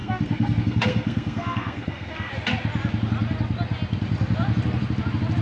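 An engine running steadily with a fast, even low throb, under faint voices talking. Two sharp clicks, about a half and two and a half seconds in.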